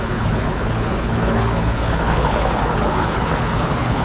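Steady low rumble of city street noise, with no voice standing out.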